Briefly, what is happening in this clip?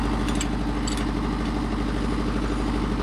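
Mahindra Yuvo Tech+ 585 tractor's four-cylinder diesel engine running at a steady speed.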